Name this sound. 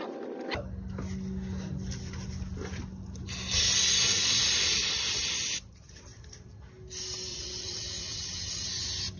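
aerosol spray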